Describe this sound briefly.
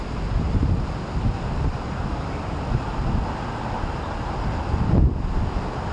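Wind buffeting the camera microphone in irregular gusts, a low rumble over a steady background hiss.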